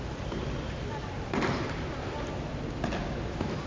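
Three sharp slaps of hand on skin, a sumo wrestler slapping his own body during the pre-bout ritual. The loudest comes about one and a half seconds in with a short echo, and two weaker ones follow near the end, over the steady murmur of the arena.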